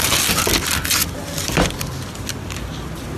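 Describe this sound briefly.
Rustling and crinkling from hands handling small things, with a few short clicks.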